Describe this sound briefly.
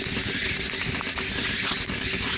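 Wood campfire crackling, with irregular sharp pops and snaps over a steady low rumble.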